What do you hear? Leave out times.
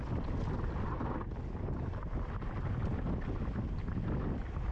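Wind buffeting a GoPro's microphone while riding a mountain bike down a trail: a steady, loud rush with no letup.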